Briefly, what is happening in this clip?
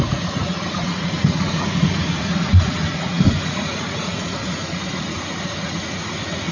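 Water filling the drum of a Bendix 7148 washing machine, a steady rush of inflow. A few brief knocks sound over it.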